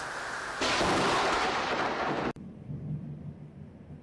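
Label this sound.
thunderstorm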